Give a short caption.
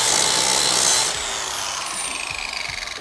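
Angle grinder with a flap disc grinding an angle into a whiskey-barrel stave board, a loud steady grinding with a whine.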